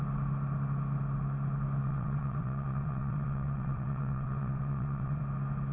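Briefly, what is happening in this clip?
A vehicle engine running at a constant speed: a steady low drone with a fainter higher whine above it, neither changing in pitch or level.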